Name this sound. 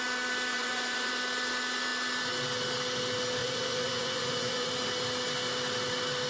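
CNC router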